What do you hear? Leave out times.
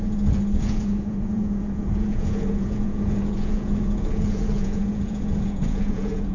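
Anadolu Isuzu Citibus city bus heard from inside the cabin while driving.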